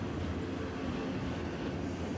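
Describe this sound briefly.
Double-stack intermodal well cars rolling past steadily, a continuous rumble of steel wheels on rail with clickety-clack from the rail joints.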